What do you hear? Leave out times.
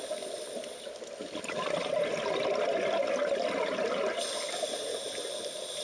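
Scuba diver breathing through a regulator underwater.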